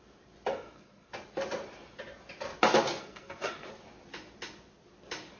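Irregular clicks and knocks of parts being handled against a metal PC case while a hard drive is lined up with its mounting holes, the loudest knock about two and a half seconds in.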